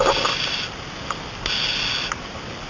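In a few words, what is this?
breathing apparatus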